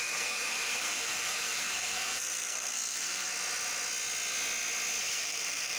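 Makita abrasive cut-off saw running with a steady motor whine. About two seconds in, the wheel bites into metal and a harsher grinding sound joins the motor.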